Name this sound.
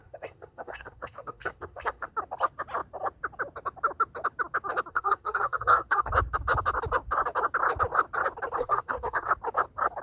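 chukar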